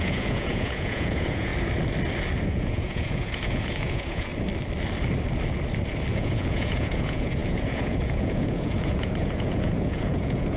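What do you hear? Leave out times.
Wind buffeting the microphone over the steady crunch and rattle of a mountain bike rolling fast down a loose sandy dirt track.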